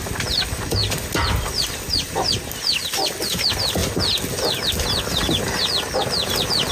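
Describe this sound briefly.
Chickens calling.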